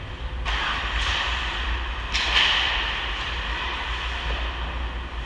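Ice hockey skate blades scraping and carving the rink ice, with three sudden sharp scrapes about half a second in, about two seconds in and near the end, over a steady low hum.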